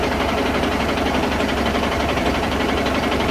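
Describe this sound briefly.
Pickup truck engine running steadily at low speed, a constant low hum with no changes.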